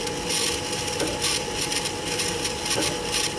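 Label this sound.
breathing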